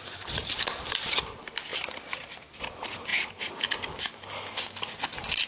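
A deck of playing cards and its paperboard tuck box being handled as the deck is put back in the box: irregular rustling, scraping and small sharp taps of card stock.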